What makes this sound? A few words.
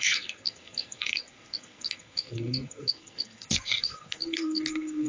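insect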